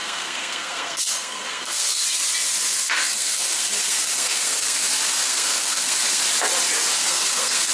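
A chef's knife slicing cooked meat on a plastic cutting board, the blade knocking on the board a few times, the strongest knock near the middle. Under it, a steady hiss comes in about one and a half seconds in and carries on.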